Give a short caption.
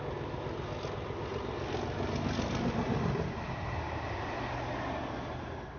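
English Electric Class 37 diesel locomotives, V12 engines running, on a test train approaching and passing.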